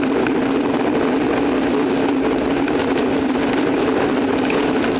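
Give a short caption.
Steady wind and road noise on a bicycle-mounted camera's microphone while riding in city traffic.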